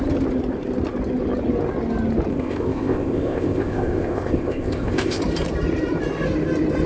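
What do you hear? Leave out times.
A motor vehicle's engine running steadily under way, with a continuous hum over road rumble.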